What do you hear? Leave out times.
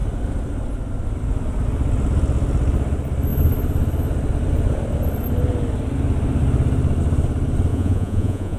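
Motorcycle engine running steadily at low city speed, recorded from the rider's own bike with a deep rumble of wind and engine on the microphone.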